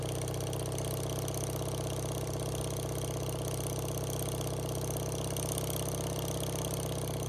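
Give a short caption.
The engine of a 1987 Wood-Mizer LT40 portable sawmill runs steadily at an even speed.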